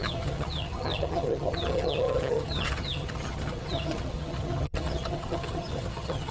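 Domestic chickens clucking in short bursts, with a run of high, quickly falling chirps repeated over them.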